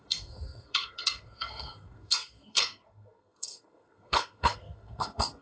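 Sharp metal clicks and clinks of small hardware (washers and a nut) being handled and fitted onto a bolt of a motorcycle paddock stand's steel tube. There is short ringing early on and a cluster of clicks in the second half.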